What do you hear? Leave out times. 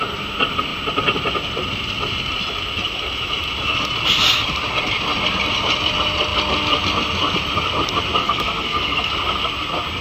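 ER9 electric multiple unit rolling past at close range: wheels clattering irregularly over the rails, with a steady high whine over the rumble.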